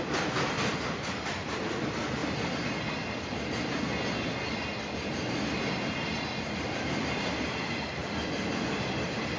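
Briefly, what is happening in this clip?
Freight train of container wagons rolling past at speed, its wheels clattering over the rail joints with a steady rumble and scattered knocks.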